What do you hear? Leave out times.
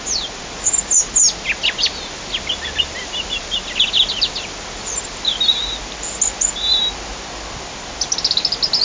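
European robin singing.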